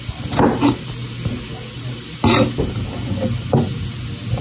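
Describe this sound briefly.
Chef's knife slicing baby carrots into sticks on a wooden cutting board, the blade knocking the board in irregular single strokes, about eight in all.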